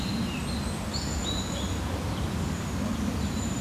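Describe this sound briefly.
Outdoor ambience: birds chirping, with a thin, high-pitched chirp repeating over and over, above a steady low rumble.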